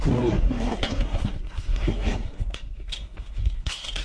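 Bare feet stamping and shuffling on a concrete floor in a run of irregular thumps as a man moves about in pain from an airsoft minigun shot to the toe.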